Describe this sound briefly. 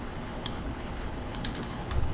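Computer keyboard typing in several short bursts of keystrokes, with pauses between the bursts.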